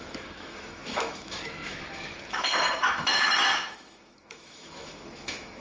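A wire-mesh skimmer clinking and scraping against a stainless steel pot while stirring fruit in syrup, with a loud stretch of scraping a little under two and a half seconds in that lasts about a second.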